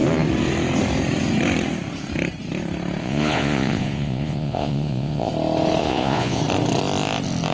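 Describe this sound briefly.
Several motorcycle engines revving up and down, overlapping, as the bikes pull away and pass by, their pitch rising and falling.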